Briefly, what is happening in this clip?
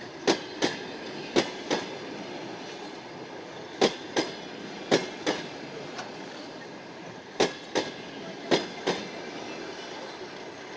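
Diesel-hauled passenger train rolling past.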